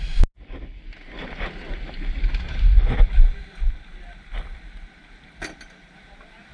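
Wind buffeting the microphone in uneven gusts as a low rumble, strongest at the start and again around the middle, easing off in the second half, with faint background voices and a few light clicks.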